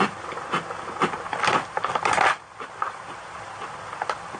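Puffed, crunchy seaweed snack chips being chewed: a string of crisp crunches about twice a second, loudest just after two seconds in, then quieter with one last crunch near the end.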